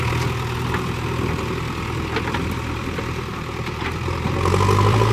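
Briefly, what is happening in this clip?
JCB 3DX backhoe loader's diesel engine working.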